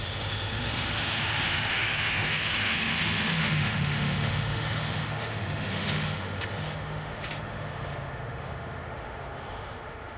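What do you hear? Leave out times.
A motor vehicle engine running with a steady low hum.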